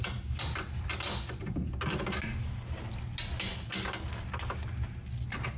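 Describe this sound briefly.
Irregular clicking and clinking of hand tools working fasteners under a car.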